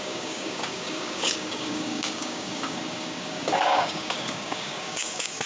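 Light clicks and metal knocks as the TIG torch and filler rod are set on a stainless steel tube frame, with a louder knock about three and a half seconds in; near the end a steady high hiss starts as the TIG arc is struck and welds the stainless steel.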